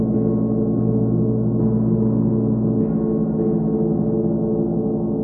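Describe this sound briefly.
Large hanging gongs, one of them a Paiste, struck with mallets.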